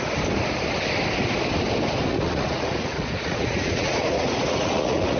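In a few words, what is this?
ocean waves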